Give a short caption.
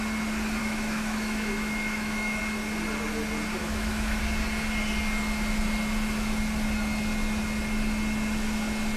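SMD hot air rework station blowing hot air continuously onto a laptop graphics chip to reflow it: a steady fan hiss with a constant low hum and a fainter high whine.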